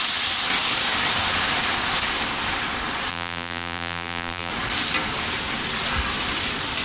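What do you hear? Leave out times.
Hot oil in a large iron kadai sizzling.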